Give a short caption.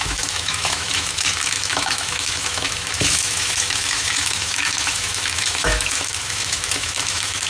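Chicken wings frying in hot oil in a frying pan over high heat, sizzling and crackling steadily.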